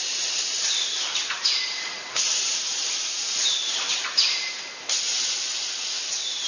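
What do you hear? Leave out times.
Automatic bag-making machine running.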